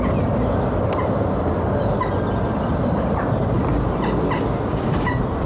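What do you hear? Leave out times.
Outdoor countryside ambience: scattered small bird chirps and calls over a steady low background hum, with soft swells in the low noise now and then.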